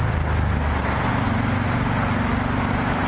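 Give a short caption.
Road traffic: a steady roar of tyres with the changing engine notes of passing vehicles.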